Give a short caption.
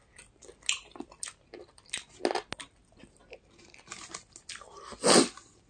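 Close-up chewing and biting of fried chicken wings: irregular crunches, wet smacks and crackles as the meat is bitten and pulled off the bone.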